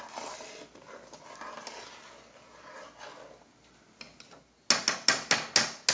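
Long metal spoon stirring and scraping around a large aluminium stockpot of boiling liquid. Near the end the spoon is knocked against the pot, about seven quick, sharp metallic knocks.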